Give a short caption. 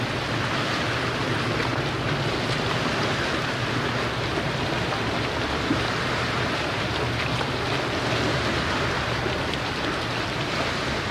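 Small waves lapping gently against shoreline boulders: a soft, steady wash of water over a faint low rumble.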